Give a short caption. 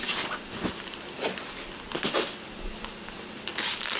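A hand stroking a cat's fur.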